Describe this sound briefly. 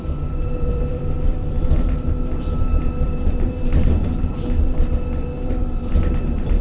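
Port crane machinery running.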